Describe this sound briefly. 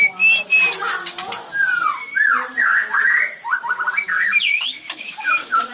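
Caged songbirds singing: a varied run of whistled phrases, chirps and quick repeated-note trills, broken by a short silence.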